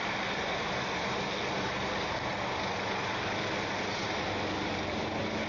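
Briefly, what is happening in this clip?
AgustaWestland AW139 twin-turbine rescue helicopter flying just after take-off, its rotor and turbines running steadily and loud, with a steady low hum.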